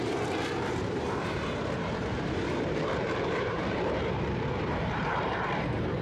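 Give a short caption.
Dassault Mirage 2000 fighter's single M53 turbofan jet engine, loud and continuous as the jet makes a low pass.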